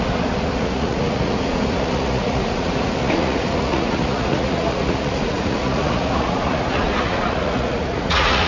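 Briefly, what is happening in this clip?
Steady whirring rumble of several stationary exercise bikes being pedalled.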